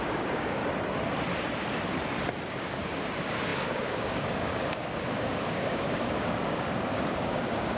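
A fast mountain river rushing over rocks and boulders, with a steady rush of white water.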